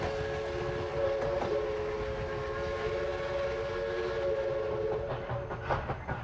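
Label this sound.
steam locomotive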